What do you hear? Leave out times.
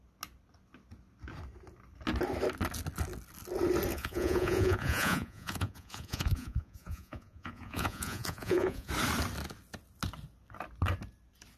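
An orange sheet being peeled off the sticky surface of a Cricut cutting mat, pulled away from the cut-out stars in two long stretches of peeling noise.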